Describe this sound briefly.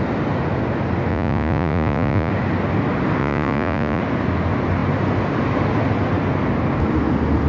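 Steady city road traffic: cars driving past close by, their engine hum swelling now and then over a constant rush of traffic noise.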